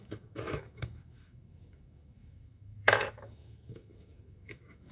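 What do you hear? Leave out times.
Packing tape on a cardboard shipping box being cut and the flaps pried open: irregular scrapes, rasps and rustles of tape and cardboard.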